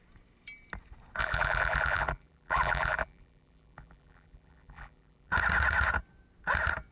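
JG AKS-74U electric airsoft rifle firing four rapid bursts with its motor and gearbox whirring: a longer burst and a short one, then the same again about three seconds later.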